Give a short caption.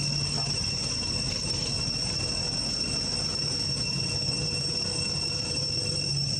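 A steady high-pitched insect drone, as from a chorus of cicadas, held on one unbroken pitch throughout.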